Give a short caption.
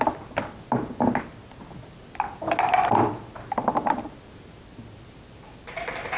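Backgammon checkers clicking and clacking against the board and each other as they are moved and borne off, with dice rolled onto the board. An irregular run of sharp clicks.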